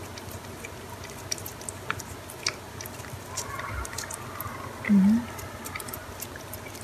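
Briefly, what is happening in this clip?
Ragdoll cats licking a lickable puree treat from a squeeze tube: faint, quick wet licks and mouth clicks throughout.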